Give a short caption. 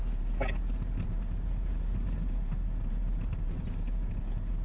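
Triaxle dump truck's diesel engine running with a steady low rumble and road noise, heard from inside the cab while driving.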